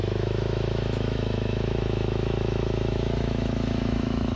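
Dirt bike engine idling steadily, a fast, even pulse from its firing strokes.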